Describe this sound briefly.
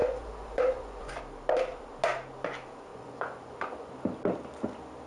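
Metal fork clinking and scraping against a ceramic bowl as shredded chicken is pushed out into a slow cooker.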